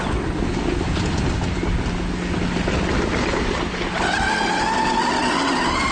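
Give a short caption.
CYC X1 Pro mid-drive electric motor whining under throttle, its pitch rising and falling with speed and dropping out briefly several times as power comes off and on. Wind and tyre rumble on a dirt track run underneath.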